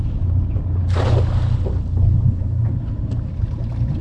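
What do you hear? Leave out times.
Wet shrimp cast net being handled on a boat: drips and small clicks of the lead line as it is gathered and loaded.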